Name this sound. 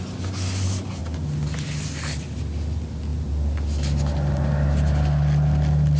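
mechanical hum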